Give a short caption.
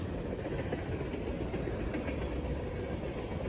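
Freight train of tank cars and covered hoppers rolling past, its wheels running steadily on the rails.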